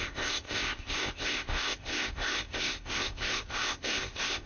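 Hand bow saw cutting through a fallen log in fast, even push-and-pull strokes, about four a second.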